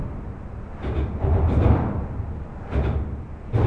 Namur, Belgique - The viaduct
This viaduct is one of the more important road equipment in all Belgium. It's an enormous metallic viaduct. All internal structure is hollowed. This recording is made from the outside, just below the caisson.